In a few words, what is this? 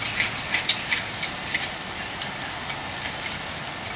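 hand tools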